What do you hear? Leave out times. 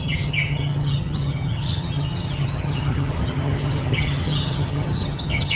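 Outdoor ambience: birds chirping in many short calls over a steady low rumble.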